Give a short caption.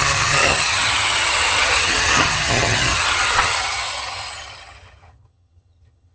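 Corded hammer drill with a long masonry bit boring into brick, run slowly so the soft brick does not break out.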